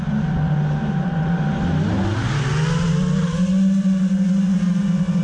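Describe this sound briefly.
FPV racing quadcopter's electric motors and propellers whining, heard close up from the GoPro mounted on the drone.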